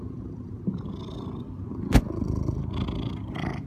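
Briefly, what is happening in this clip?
Domestic cat purring right at the microphone, a fast steady rumble throughout.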